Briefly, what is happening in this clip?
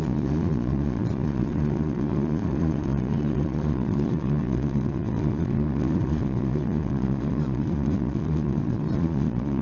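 Steady low rumble inside the cabin of a Boeing 737-800 on approach: its CFM56 turbofans and the rush of air over the wing and extended flaps, heard from a window seat.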